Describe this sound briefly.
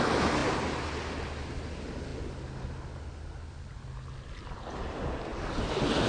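Surf breaking and washing up the beach.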